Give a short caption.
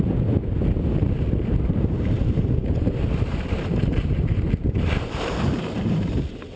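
Heavy wind noise buffeting a helmet-mounted camera's microphone on a fast ski run, mixed with the rush of skis over snow.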